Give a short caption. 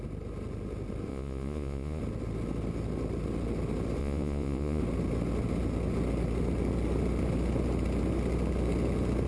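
Open-cockpit biplane's engine running at low power while taxiing, with an uneven, choppy rumble.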